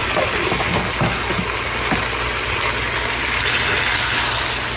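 Chicken pieces sizzling in hot oil in a nonstick frying pan, a steady hiss, with a few light taps of a wooden spatula against the pan in the first two seconds.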